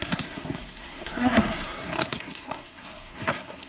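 Ears of corn thrown to a pig, landing with short knocks on the dirt, and a pig grunting once about one and a half seconds in.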